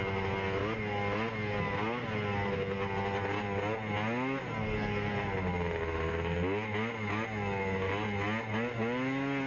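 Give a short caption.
Vintage Ski-Doo Olympique's 277 free-air single-cylinder two-stroke engine at racing speed, heard from on the sled.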